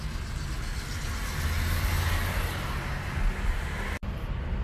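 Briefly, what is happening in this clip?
Car cabin noise while driving.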